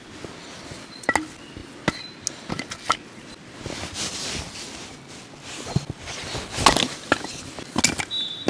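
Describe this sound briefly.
Hatchet splitting firewood into kindling on a wooden chopping block.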